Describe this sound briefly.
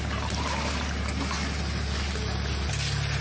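Pot of water boiling with pumpkin stems and leaves in it: a steady bubbling hiss over a low rumble.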